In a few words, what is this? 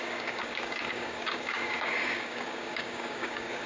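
laptop keyboard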